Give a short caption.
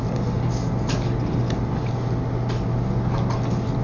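Room tone: a steady low electrical hum with a faint hiss, broken by a few faint ticks.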